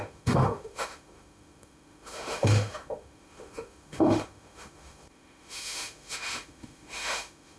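Wooden board shelf knocking against the tabletop as it is lifted and set down, three solid thuds about two seconds apart, followed by a few soft rustles of a cloth rag.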